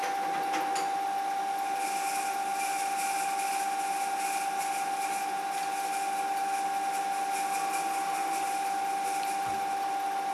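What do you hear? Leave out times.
Milling machine spindle running in low gear with a steady whine, the chamfer tool spinning clear of the work.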